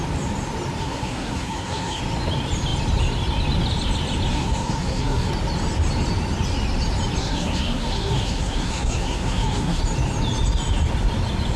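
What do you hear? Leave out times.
Songbirds singing: scattered short high chirps and whistles, over a low rumble and a faint steady hum.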